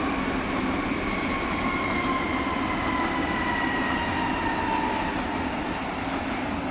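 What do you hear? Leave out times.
Munich S-Bahn class 423 electric multiple unit passing, its motors whining in two tones that slowly fall in pitch over the rumble of the wheels on the rails.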